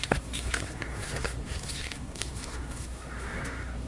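Light rustling and scattered small clicks as a paper roll of stickers is handled and turned in the hands.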